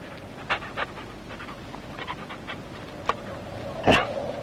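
Search dog panting and snuffling in short breaths at the volunteer it has just found, with one louder, sharp sound about four seconds in.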